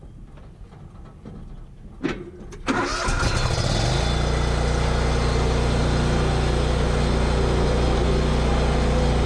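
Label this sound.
lawn mower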